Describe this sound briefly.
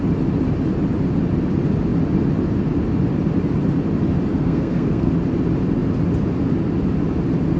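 Airbus A380 passenger cabin in flight: a steady low roar of engine and airflow noise, with a few faint clicks.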